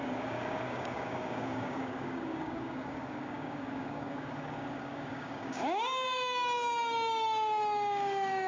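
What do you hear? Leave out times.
Fire engine's diesel engine running as it pulls out.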